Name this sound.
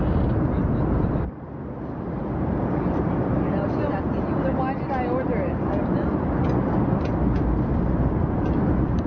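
aircraft cabin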